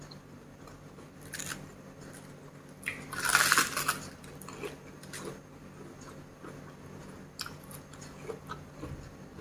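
Close-up chewing with small wet mouth clicks, and a crisp crunch of raw cabbage leaf about three and a half seconds in, the loudest sound.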